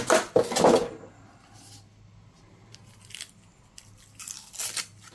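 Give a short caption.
Packaging being handled and pulled away from the unit as it is unboxed.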